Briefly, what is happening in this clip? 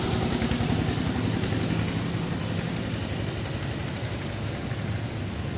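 A running engine: a steady low rumble with hiss, slowly getting quieter.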